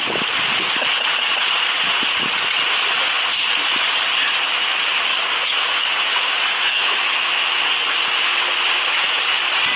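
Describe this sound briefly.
Water lapping and gurgling against a small boat's hull, with scattered light clicks and knocks.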